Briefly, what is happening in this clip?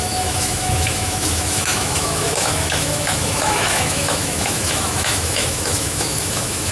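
Maida batter being stirred and worked in a glass bowl: faint, irregular clicks and taps of the utensil against the glass.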